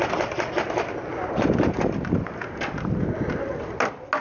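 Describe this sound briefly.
Airsoft gunfire.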